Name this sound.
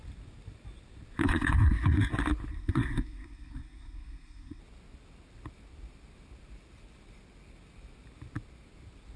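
camera handling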